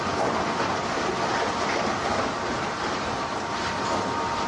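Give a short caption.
Industrial crushing machine grinding and clattering through material with a loud, dense, continuous noise.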